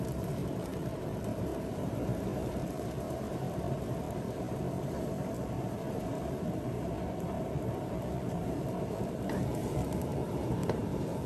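Food frying in a pan with a steady sizzle, with a few sharp clinks of a utensil near the end.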